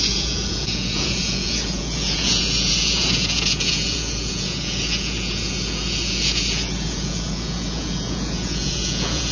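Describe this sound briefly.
Factory machinery running with a steady low hum.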